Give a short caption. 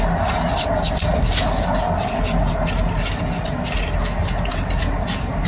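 Sheet of origami paper being folded and creased by hand: light crackling and small clicks of the paper.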